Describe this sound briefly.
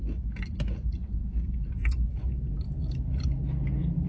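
A person chewing popcorn close to the microphone, with irregular soft crunches and clicks; the chocolate-glazed popcorn has a soft, not very crunchy texture.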